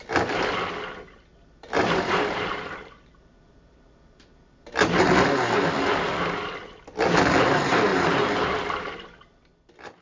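Blendtec Designer 725 blender pulsed four times, the motor spinning up in short bursts of one to two seconds and stopping between them.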